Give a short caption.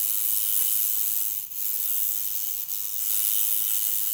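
Tattoo machine buzzing steadily as its needle works ink into skin.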